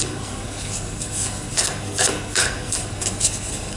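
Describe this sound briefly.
Tarot cards being handled and laid down on a wooden table: a scattering of soft, irregular card flicks and taps.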